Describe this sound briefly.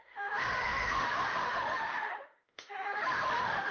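A group of young women laughing loudly together and shrieking, in three long bursts with short breaths between them.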